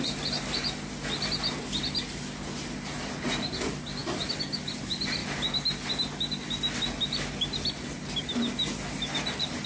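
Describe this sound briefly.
Newly hatched chick peeping in runs of short, high, rising cheeps with brief pauses between runs. A low steady hum sits underneath.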